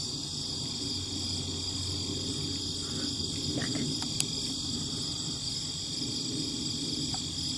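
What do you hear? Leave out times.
Steady, high-pitched chorus of insects such as crickets.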